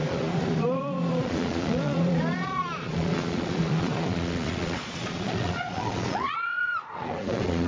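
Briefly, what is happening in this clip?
Rushing, sloshing water on a dark ride, under repeated rising-and-falling shrieks and laughter from the riders.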